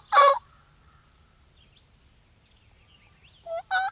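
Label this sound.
turkey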